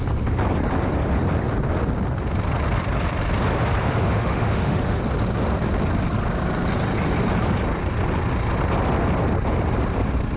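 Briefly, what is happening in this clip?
Sodi RT8 rental kart's engine running at racing speed, its note rising and falling through the corners, heard close up from the kart with road rumble and wind over the camera.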